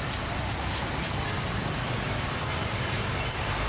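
Road traffic: a steady low engine rumble with road noise, and a few sharp clicks in the first second and a half.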